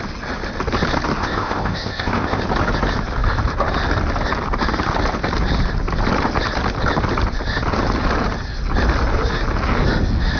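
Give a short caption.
Wind rushing over the microphone, mixed with the rattle and knocks of an enduro mountain bike riding fast down a rough trail.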